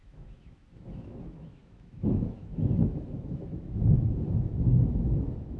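Rolling thunder: a low rumble that builds, breaks loud a little over two seconds in and swells several more times before easing off near the end.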